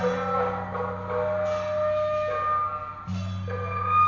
Huaxi St., Wanhua Dist., Taipei City - Traditional temple festivals
Taipei City, Taiwan, 4 December, ~16:00